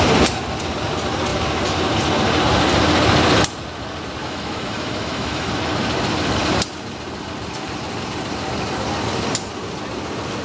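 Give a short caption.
Diesel locomotive engine running steadily, a continuous noisy rumble.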